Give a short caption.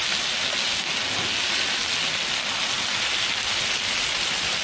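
A large wide pan of shengjian buns (chive-and-vermicelli filling) and flat pan-fried meat dumplings sizzling in oil, a steady continuous hiss.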